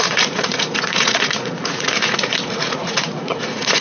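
Plastic Pocky wrapper crinkling as it is handled, a run of quick, irregular crackles.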